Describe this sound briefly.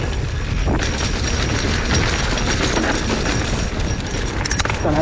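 Wind buffeting the microphone of a mountain bike moving fast downhill, with a steady low rumble. Tyres run on the dirt singletrack and the bike rattles in quick knocks over the bumps.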